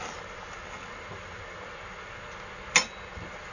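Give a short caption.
Steel ladle clinking against the pot while stirring a boiling pot of chicken, dal and mustard greens: four or five sharp, separate knocks.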